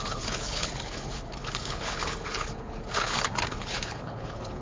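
Paper food wrapper crinkling and rustling as it is handled, in irregular bursts, with a small plastic condiment packet being worked open by hand.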